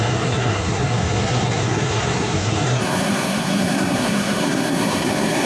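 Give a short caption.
Large storm-swell waves breaking hard close to shore and washing up the beach: a steady, loud rush of surf.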